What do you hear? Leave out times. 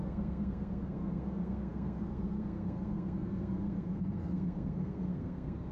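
IDEC evaporative cooling unit's belt-driven supply fan running steadily with a low hum, switched on in manual mode.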